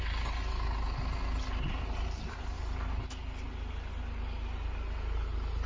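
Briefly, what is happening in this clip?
Heavy diesel engine of a dump truck or excavator running at idle, a steady low rumble.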